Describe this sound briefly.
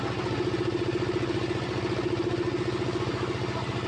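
Engine of a homemade sawmill bandsaw running steadily at idle while the log is positioned, with no cut underway.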